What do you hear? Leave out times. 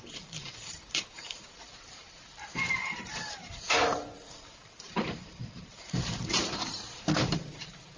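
Scattered clicks, taps and scrapes of a screwdriver and pliers on a small electric motor's rotor as the copper winding wire is picked out.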